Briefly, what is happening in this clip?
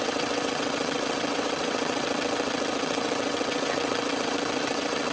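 A steady mechanical hum that holds one pitch without rising or falling.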